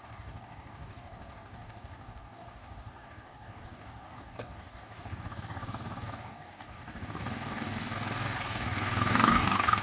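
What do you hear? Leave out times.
A small engine idles steadily with an even low pulse.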